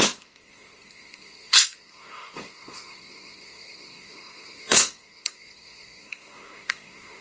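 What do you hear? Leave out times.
WE-Tech M&P9 gas blowback airsoft pistol firing, each shot a sharp crack as the slide cycles.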